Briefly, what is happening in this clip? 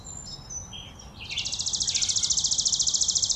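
A flock of sparrows chirping at a seed feeder.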